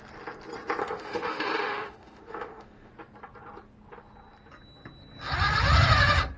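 Handling and rubbing noise, then a red cordless drill/driver running in one short burst of about a second on the toilet seat's hinge bolt, followed by several sharp metallic clicks and clinks of the loose bolt hardware.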